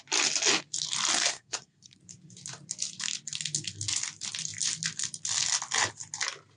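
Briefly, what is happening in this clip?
Thin clear plastic bag crinkling and rustling in the hands as it is pulled open and peeled off a block of food, in irregular bursts.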